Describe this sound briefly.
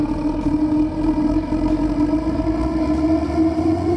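Homemade propane burner firing into a steam boiler's fire tube: a steady roar carrying a strong humming tone.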